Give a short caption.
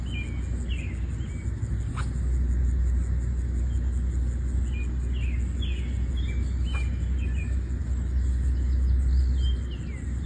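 Birds chirping in short repeated bouts over a steady low rumble, with a few faint ticks.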